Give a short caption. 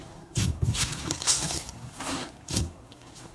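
Fluffy slime squeezed and pressed by hand.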